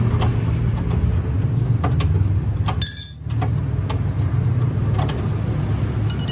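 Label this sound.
vehicle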